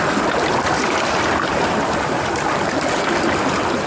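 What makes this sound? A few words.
waves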